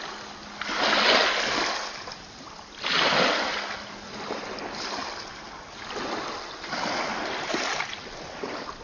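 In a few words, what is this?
waves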